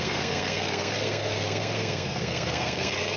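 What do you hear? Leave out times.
Trial prototype 4x4 buggy's engine running under load as it crawls up a steep slope.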